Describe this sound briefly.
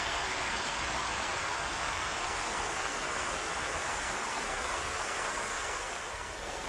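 Spring-tide water rushing and pouring over a grassy riverbank as the river overtops it.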